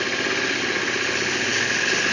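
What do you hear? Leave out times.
Two small live-steam model engines, a Microcosm M29 and M30 with vertical twin cylinders, running steadily with a continuous hiss of steam and light mechanical running noise.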